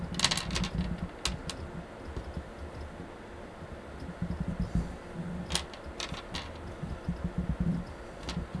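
Small plastic parts of a Nendoroid figure clicking and tapping as they are handled and fitted together. There are about eight sharp clicks in loose clusters, over a low rumble of handling noise right at the microphone.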